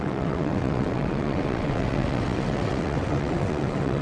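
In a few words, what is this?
jet airliner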